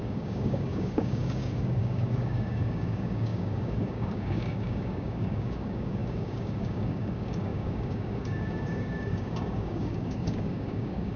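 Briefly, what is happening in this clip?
Steady running noise of a Tohoku Shinkansen "Hayate" train heard inside the carriage: a low, even rumble of wheels on rails with faint clicks.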